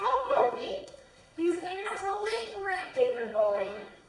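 A woman's voice speaking in phrases, with short pauses between them.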